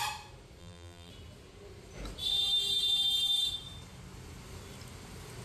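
Industrial sewing machine stitching through heavy embroidered fabric: a low motor hum throughout, a brief falling whine early, then a burst of stitching about two seconds in with a loud high motor whine for about a second before it stops.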